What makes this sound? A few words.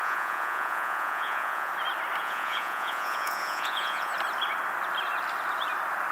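bird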